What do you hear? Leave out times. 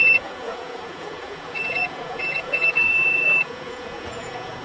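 A multimeter's continuity beeper gives irregular short, high beeps.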